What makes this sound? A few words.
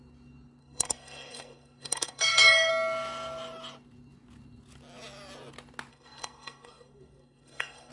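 metal object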